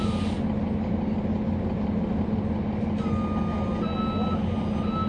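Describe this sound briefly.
Cabin sound of a 2011 NABI 40-SFW transit bus with its Cummins ISL9 inline-six diesel running at a steady low drone. A beeping warning tone sounds over it, stepping slightly in pitch.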